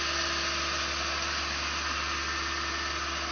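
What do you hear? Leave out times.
Kubota ARN460 combine harvester's diesel engine running steadily while its auger unloads grain.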